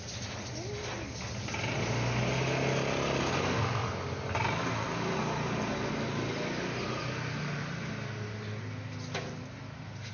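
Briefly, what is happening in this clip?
A motor vehicle running close by.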